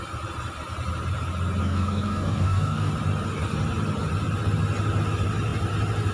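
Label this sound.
excavator engine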